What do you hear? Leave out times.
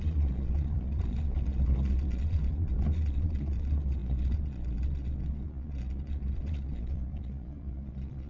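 Car travelling at speed on an expressway: a steady low rumble of tyres and engine.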